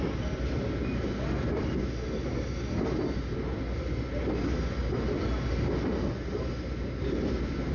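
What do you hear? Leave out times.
Ride noise inside a moving diesel light-rail railcar: a steady low engine drone under the rumble of wheels on the track, with occasional sharp clacks from the rails.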